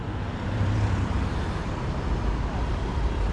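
Street traffic: cars and motorbikes driving past, a steady rumble of engines and tyres, with a heavier low engine rumble about half a second in.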